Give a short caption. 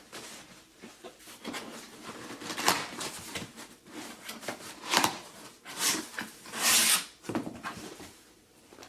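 Cardboard box being opened by hand: flaps scraping and creaking against each other, with rustling of a paper liner being pulled out. It comes in a series of uneven scrapes and rustles.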